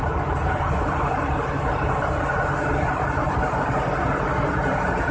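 Diesel locomotive engine running close by with a steady low rumble as the locomotive moves slowly along the track.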